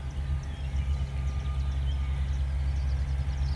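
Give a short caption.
Wind rumbling on the microphone, with birds chirping faintly in the background.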